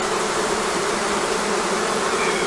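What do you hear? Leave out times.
A swarm of honey bees humming steadily as many bees fly around the hive.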